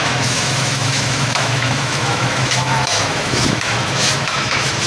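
Sandwiches being worked on a steel flat-top griddle: scattered light clicks and knocks of hands and utensils against the plate, over a steady low hum.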